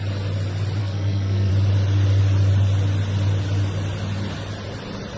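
A low mechanical drone, a steady hum that grows louder about two seconds in and eases off again near the end.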